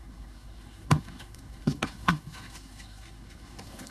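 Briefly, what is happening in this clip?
Goat pen ambience.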